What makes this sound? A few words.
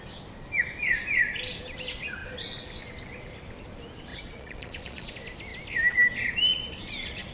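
songbird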